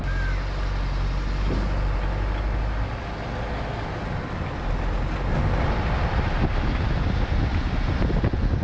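Van driving along a road towing an empty boat trailer: steady engine, tyre and wind noise on the microphone.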